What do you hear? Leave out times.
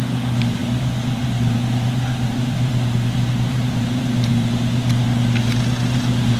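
New Holland TX36 combine harvester's diesel engine running steadily under load while cutting wheat.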